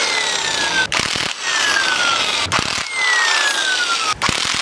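Handheld power driver with a 14 mm socket backing out the motorcycle's four fork-clamp pinch bolts. It runs in four short runs of a second or so, each with a whine that falls in pitch, separated by sharp clicks as the socket is moved from bolt to bolt.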